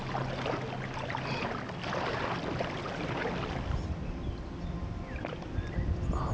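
Water splashing and sloshing, busiest in the first four seconds and then settling to a quieter wash of water.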